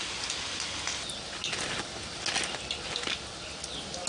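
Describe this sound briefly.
Soya chunk pakoras deep-frying in hot oil in a wok: dense sizzling and crackling, with occasional clinks of the wire skimmer against the metal.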